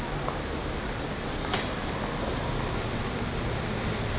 Xindian Rd., Xindian Dist., New Taipei City - walking in the Street
walking in the Street, traffic sound
Xindian District, New Taipei City, Taiwan, 25 July 2015